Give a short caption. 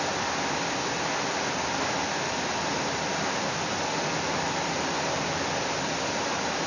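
Steady rushing noise of a Link light rail car running at speed, heard from inside the car: wheels on the rails and the car's running noise, even throughout with no distinct knocks or announcements.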